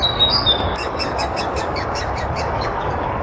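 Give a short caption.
Great spotted woodpecker chicks calling from inside the nest hole, a fine, rapid high chatter, with a few louder bird calls over it.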